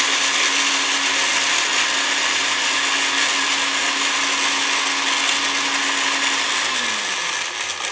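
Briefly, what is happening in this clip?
Electric mixer grinder running at full speed, grinding broken biscuits to powder in its steel jar.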